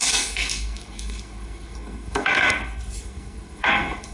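Plastic felt-tip markers clattering as they are picked up and dropped into cardboard-tube pencil holders: a rattle right at the start, then two sharp clatters about two and a half and four seconds in.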